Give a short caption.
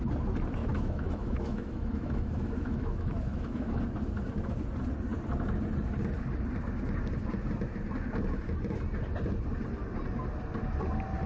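Yamaman Yukarigaoka Line rubber-tyred people-mover car running along its concrete guideway, heard from inside the cab: a steady low rumble and tyre noise.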